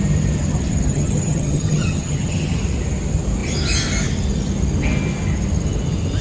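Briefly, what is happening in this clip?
Scattered bird calls and chirps in a walk-through aviary, over a steady low hum.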